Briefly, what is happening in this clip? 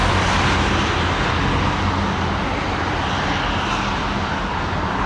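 A red Siemens Combino low-floor tram approaches and passes.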